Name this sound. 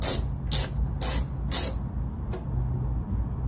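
ratchet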